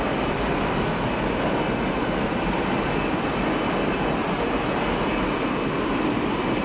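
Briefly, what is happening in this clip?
Pratt & Whitney F117-PW-100 turbofan engines of a C-17 Globemaster III running steadily on a cold-weather start at −20 °C: a loud, even rumble with a faint high whine over it.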